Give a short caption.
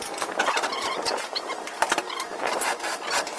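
Scattered knocks, clicks and scraping from hand work on a dry van trailer's door and its hardware.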